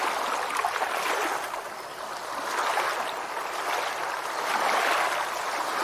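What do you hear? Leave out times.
Surf breaking and washing over rocks.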